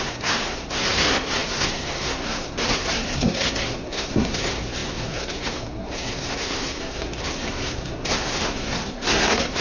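Tissue paper rustling and crinkling as it is smoothed flat by hand and tucked into a cardboard shipping box, with a short lull a little past the middle.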